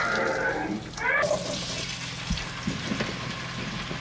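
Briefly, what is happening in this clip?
Diced red potatoes sizzling as they go into a hot cast-iron skillet on a gas burner.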